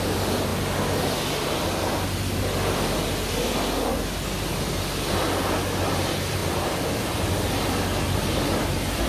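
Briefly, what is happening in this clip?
High-pressure washer lance spraying water onto a car's alloy wheels, rinsing off wheel cleaner: a loud, steady hiss of spray, with a low hum coming and going underneath.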